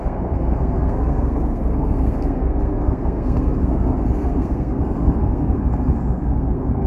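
Steady low rumble of boat engines across the water, mixed with wind buffeting the microphone.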